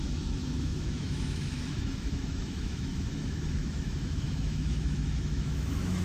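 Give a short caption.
Low outdoor rumble.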